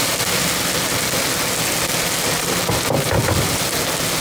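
Shaved beef and melted cheese sizzling with a steady, quiet hiss and fine crackle on an electric griddle under steaming hoagie rolls. A few light knocks about three seconds in as the plastic spatula is set down on the griddle.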